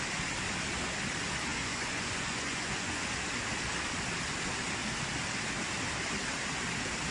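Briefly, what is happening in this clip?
A small waterfall and its stream cascading over rocks: a steady rush of water.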